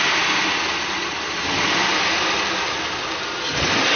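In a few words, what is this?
car engine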